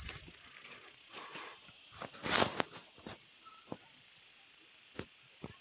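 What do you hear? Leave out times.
Steady high-pitched drone of an insect chorus in pine forest.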